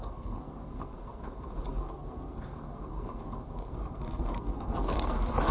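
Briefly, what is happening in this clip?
Road and engine noise heard from inside a moving vehicle's cab, with creaks and rattles from the cab.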